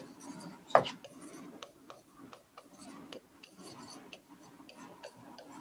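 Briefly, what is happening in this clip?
Pen tapping and clicking on an interactive display board during handwriting.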